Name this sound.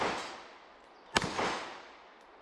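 pistol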